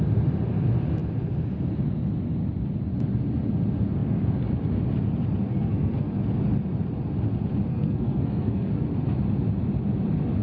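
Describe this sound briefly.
Steady roar of jet engines and rushing air inside an airliner cabin in flight.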